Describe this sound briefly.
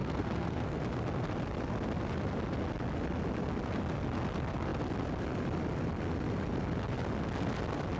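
Microlight aircraft in flight: its engine running steadily under heavy wind rush on the microphone.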